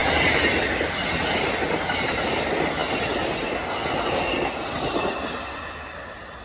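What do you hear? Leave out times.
Amtrak passenger train led by a GE Genesis diesel locomotive, approaching with a rumble that builds steadily.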